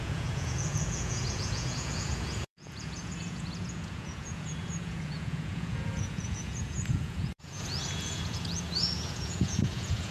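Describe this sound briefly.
Birds chirping and trilling in short repeated calls over a steady low rumble of outdoor ambience.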